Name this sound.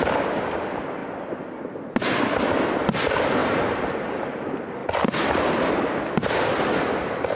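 fireworks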